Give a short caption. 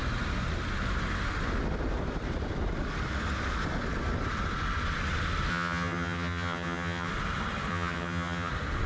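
Wind buffeting the microphone over the steady running noise of a safari jeep driving along a dirt track: engine and tyre noise under a heavy wind rumble.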